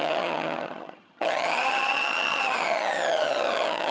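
Preethi Zodiac mixer-grinder's motor spinning the food-processor jar's chopping blade through onions in short pulse-mode bursts. A loud whine falls in pitch and stops just after a second in, then starts again sharply, rising and then falling in pitch.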